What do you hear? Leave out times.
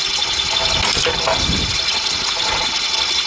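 A belt-driven mechanical wood splitter runs steadily, its blade arm swinging through a gearbox drive.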